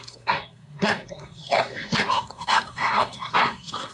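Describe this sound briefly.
Large dogs barking.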